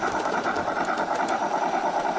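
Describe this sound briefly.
Steam-locomotive sound from the ESU LokSound 5 XL sound decoder in a 1:32 gauge 1 class 52 model, played through its speaker: steady chuffing while the model runs.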